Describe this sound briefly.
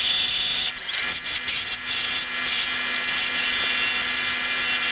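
A few handling knocks.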